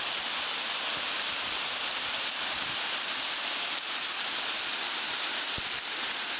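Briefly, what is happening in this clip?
Small creek waterfall and cascade: water rushing and splashing steadily over rocks.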